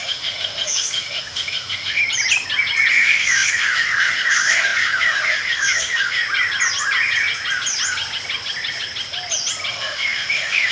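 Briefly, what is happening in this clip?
A dense chorus of many birds chirping.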